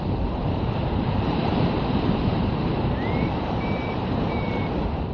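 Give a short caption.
Wind buffeting the microphone of a harness-mounted camera in paraglider flight, a loud, even rushing that swells and dips. Faint short high tones come through a few times.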